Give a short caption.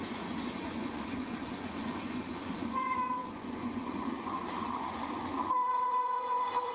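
Passenger trains running past at speed, with a steady rumble and clatter of wheels on rail.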